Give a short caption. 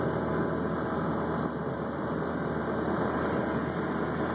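Small engine of a three-wheeled two-seat tour scooter car running on the move, with wind and road noise, growing steadily louder.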